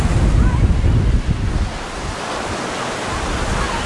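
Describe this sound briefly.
Wind buffeting the microphone, a heavy low rumble, over the steady wash of surf breaking on a sandy beach.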